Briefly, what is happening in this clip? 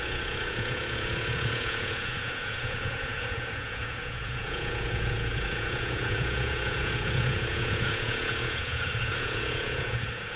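Rental go-kart engine heard from on the kart while lapping an indoor track.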